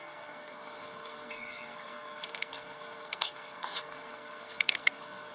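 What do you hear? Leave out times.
Shop press pushing the inner manifold of a Bobcat 341 excavator's hydraulic swivel joint out of its outer housing.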